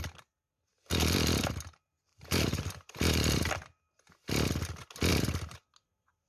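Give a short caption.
Makita 26 cc two-stroke brush cutter being pull-started again and again, about nine short rips of the recoil starter cranking the engine, often in pairs, without it catching. The owner puts the failure down to the carburettor not drawing fuel because the tank has run dry.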